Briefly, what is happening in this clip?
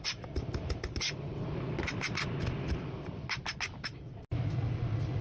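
Steel cleaver chopping green onions on a plastic cutting board: quick runs of sharp knocks as the blade meets the board, with short pauses.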